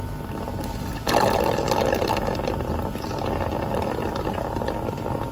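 Stingless bee honey being sucked out of the hive's honey pots through a plastic suction tube: a steady wet slurping that starts about a second in and stops just before the end, over a faint steady hum.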